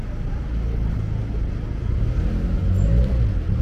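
Street traffic: a car engine's low rumble, growing louder and clearer toward the end.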